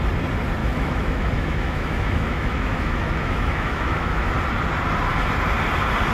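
Steady road noise of a car in motion: a low rumble under a hiss that grows a little louder near the end.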